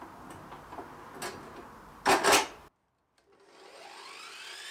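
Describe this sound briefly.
Knocks and clanks of steel tube being laid and clamped in an abrasive chop saw.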